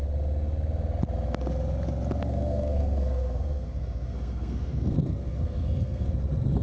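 A moving pickup truck's engine and road noise, heard from the open cargo bed: a steady low rumble with a steady whine over it.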